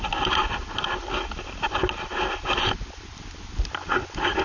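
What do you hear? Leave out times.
Irregular scraping and rubbing handling noise, with scattered clicks, from clothing and harness straps brushing against a harness-mounted action camera.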